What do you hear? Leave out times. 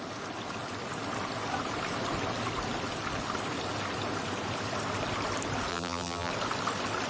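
Mountain creek water rushing steadily over rocks.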